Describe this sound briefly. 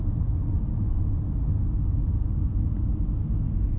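Road and engine noise inside a Renault Captur cruising on a country road: a steady low rumble.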